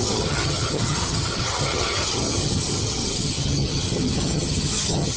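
Steady hiss of a car-wash high-pressure washer spraying water, with a brief louder rush about five seconds in.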